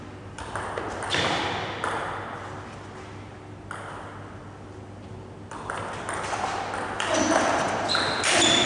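Table tennis ball clicking sharply off the bats and the table in a rally, the hits coming in two busy spells with a lull between them.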